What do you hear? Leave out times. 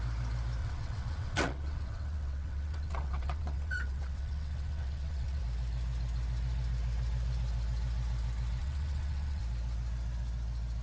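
1980 Chevrolet K10 pickup's engine idling steadily, a continuous low rumble.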